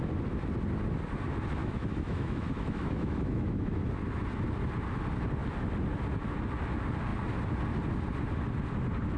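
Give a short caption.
2001 C5 Corvette's 5.7-litre V8 through a Corsa exhaust with long-tube headers.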